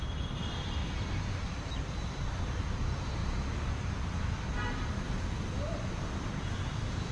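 Steady low rumble of wind on the microphone mixed with distant city traffic, with a couple of faint bird chirps, one about half a second in and one about four and a half seconds in.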